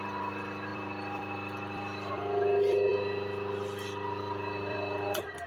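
Large single-phase induction motor (5 HP, capacitor-less) running with a steady electrical hum. About five and a half seconds in, a sharp click cuts the hum off and the motor's low drone dies away as it winds down.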